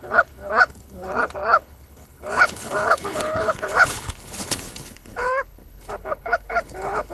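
Canada goose honks and clucks, many short calls in quick runs with brief pauses between them. A short rustle with a sharp click comes about halfway through.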